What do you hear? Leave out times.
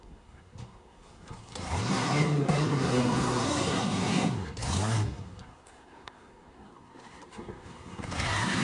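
Oldsmobile sedan's engine with a modified exhaust, revving hard while it spins its wheels in mud.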